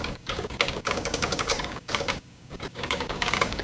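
Typing on a computer keyboard: a run of quick, faint key clicks, with a short pause about two and a half seconds in.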